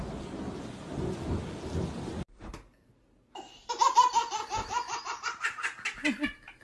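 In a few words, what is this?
thunder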